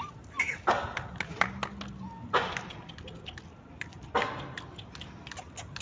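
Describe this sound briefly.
A litter of puppies: short yips and whimpers among scattered clicks and scuffles on concrete.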